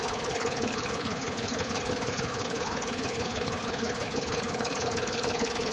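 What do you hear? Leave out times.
VW Polo 1.2 12V three-cylinder petrol engine idling with a rapid, even pulsing, heard close up from the engine bay.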